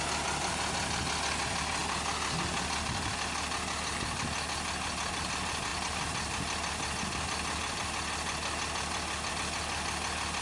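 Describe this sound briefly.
International DT530 8.7-litre inline-six turbo diesel of a dump truck idling steadily.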